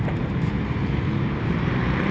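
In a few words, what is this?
motorcycle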